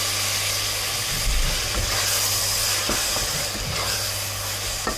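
Onion and tomato paste sizzling as it fries in oil in an aluminium pressure cooker, stirred with a spatula that scrapes the pot and knocks it lightly a few times, over a steady low hum.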